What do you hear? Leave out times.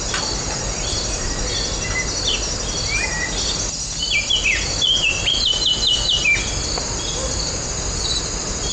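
A songbird singing in woodland.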